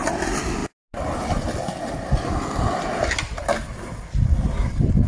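Skateboard wheels rolling over concrete, with a sharp clack of the board about three and a half seconds in and the rolling growing louder near the end. The sound drops out briefly about half a second in.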